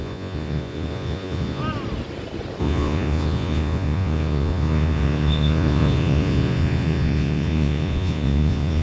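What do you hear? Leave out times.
Road traffic passing close: engines of motorbikes, minivans and taxis running on the street.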